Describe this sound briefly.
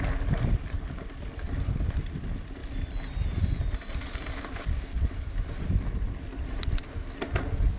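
Wind buffeting the microphone during a ride, in uneven gusts, over a steady low hum.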